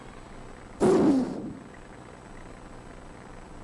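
A loud shout through a microphone and PA, once about a second in, lasting about half a second and falling in pitch, followed by a steady murmur of room and crowd noise.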